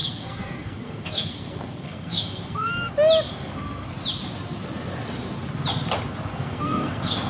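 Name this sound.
bird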